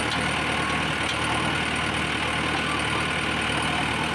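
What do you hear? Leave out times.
JCB 3DX backhoe loader's diesel engine running steadily while the backhoe digs, with several sharp knocks scattered through.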